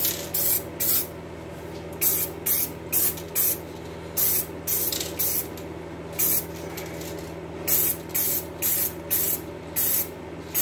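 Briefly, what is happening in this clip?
Aerosol spray-paint can spraying paint onto an alloy wheel rim in short bursts.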